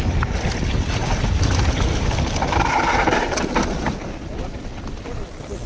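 Wind buffeting the microphone and tyres running over gravel on a full-suspension mountain bike descending a trail, with clicks and rattles from stones and the bike. The noise drops about three and a half seconds in as the bike slows.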